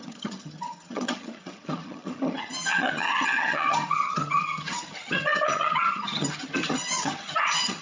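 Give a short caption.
Jack Russell terrier whining and yipping while it tussles with a toy duck.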